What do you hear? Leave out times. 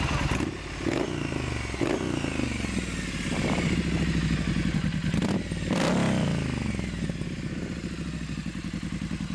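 Triumph Street Scrambler's 900 cc parallel-twin idling steadily.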